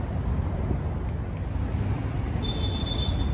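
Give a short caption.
Steady rumble of road traffic.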